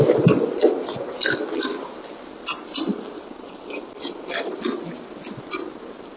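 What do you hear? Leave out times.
Red foxes crunching and chewing at bait.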